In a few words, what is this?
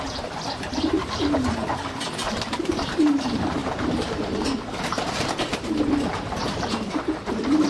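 pigeon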